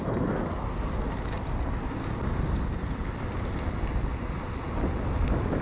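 Steady wind noise buffeting a GoPro Hero 6 Black's microphone, mixed with the low rumble of mountain-bike tyres rolling on a paved trail.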